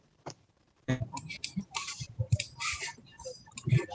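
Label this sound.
computer mouse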